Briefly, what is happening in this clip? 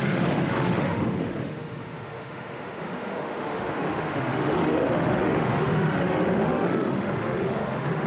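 Eurofighter Typhoon's twin EJ200 turbofan engines at full power in afterburner, a loud jet noise that falls in pitch as the jet passes on take-off and climbs away.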